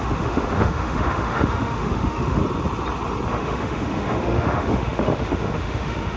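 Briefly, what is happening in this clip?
Farm tractor running steadily as it tows a hay wagon across a field, with scattered knocks and rattles from the ride.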